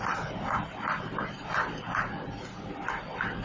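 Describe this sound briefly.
Chalk tapping on a blackboard as numbers are written.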